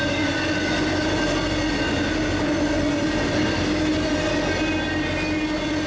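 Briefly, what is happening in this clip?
Intermodal freight train's cars carrying highway trailers rolling past on steel wheels, with a steady wheel squeal over the rumble of the rails.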